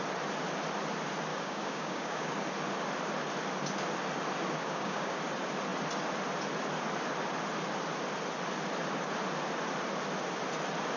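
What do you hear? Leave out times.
Heavy typhoon rain falling steadily: an even, unbroken rushing hiss.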